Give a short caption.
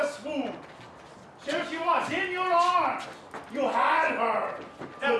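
Men's voices in loud, drawn-out stage vocalising.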